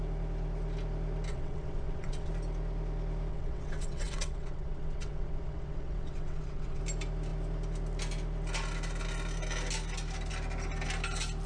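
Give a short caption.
Backhoe engine running steadily at idle, heard from its cab.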